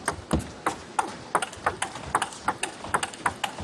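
Table tennis rally: the ball clicking off the paddles and bouncing on the table in quick alternation, about twenty sharp clicks a few tenths of a second apart.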